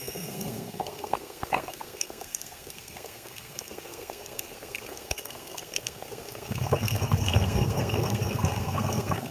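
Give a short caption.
Underwater ambience on a scuba dive: swells of bubbling from exhaled air.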